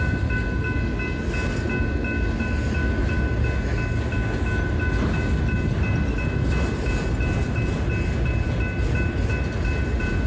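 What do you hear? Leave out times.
Freight train of autorack cars rolling past at steady speed: a continuous low rumble of wheels on rail, with a steady high ringing over it throughout.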